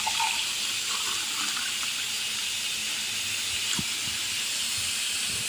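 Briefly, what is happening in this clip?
Watermelon juice being poured from a jug into a glass.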